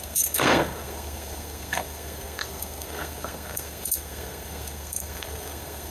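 Small metallic clicks and clinks of tent pegs and a tent pole's foot fitting being handled and set at the base of a tent, with a brief scrape about half a second in and scattered single clicks after.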